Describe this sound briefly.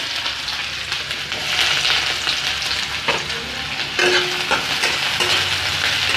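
Chopped onions sizzling loudly in hot mustard oil in a pan.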